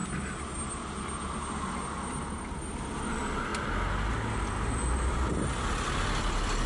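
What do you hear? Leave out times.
Heavy diesel vehicle running close by.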